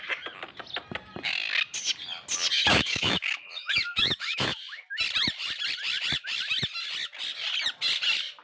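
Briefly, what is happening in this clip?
Monk parakeets (quaker parrots) squawking harshly and almost nonstop at close range, as the pair guards its nest pot of eggs.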